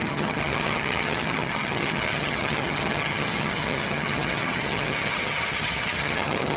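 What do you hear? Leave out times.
Kerala temple-festival fireworks (vedikkettu): a continuous barrage of firecracker and aerial shell explosions so rapid that they merge into one loud, unbroken noise.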